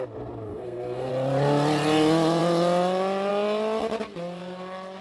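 Single-seater race car engine accelerating hard, its pitch climbing steadily for about three seconds. About four seconds in there is a brief break for an upshift, then it pulls on at a lower pitch.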